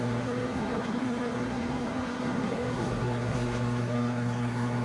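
LG V194H DVD/VCR combo winding a T-120 VHS cassette at high speed in its fast-forward/rewind cycle: a steady whir over a low hum, with a couple of faint ticks about three seconds in.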